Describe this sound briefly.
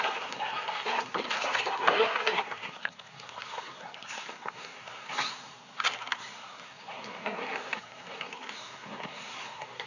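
A wooden paddle stirring broth in a large aluminium stockpot.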